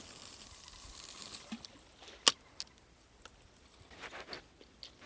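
A bottom rod being cast with a spinning reel: line hisses off the spool for about two seconds and fades, then a sharp click comes about two seconds in, with a softer one just after, followed by small handling rustles and clicks.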